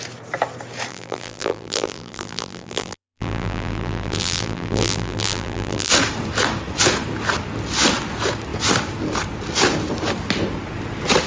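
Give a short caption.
Hands squeezing and kneading slime, giving sticky clicks and pops that start out scattered and become a steady run of crackles as a foamy slime is worked.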